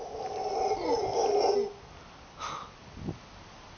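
Mantled howler monkeys calling, a loud pitched howl that stops about two seconds in; two brief faint sounds follow.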